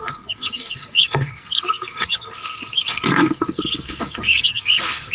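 Ducklings peeping: many short, high chirps scattered throughout, with one brief louder noise a little past halfway.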